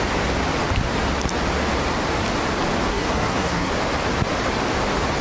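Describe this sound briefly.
Steady rushing wind noise on the microphone of a camera carried on a moving bicycle, with an uneven low rumble and a couple of small clicks.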